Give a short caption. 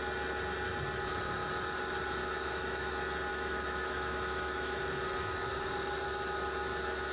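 A 1997 Haas VF-9 vertical CNC machining center running with a steady, even whine made of several constant tones over a low hum.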